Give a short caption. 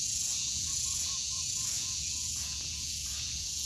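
Steady, shrill insect chorus outdoors: a constant high hiss with a fast, even pulsing edge.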